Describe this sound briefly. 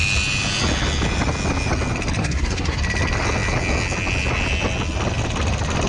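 Yamaha Vixion motorcycle engine running steadily at cruising speed, largely covered by heavy wind rush on the helmet camera's microphone.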